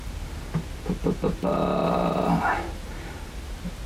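A man's drawn-out "uhh" hesitation, held for about a second and rising in pitch at the end, after a few soft clicks.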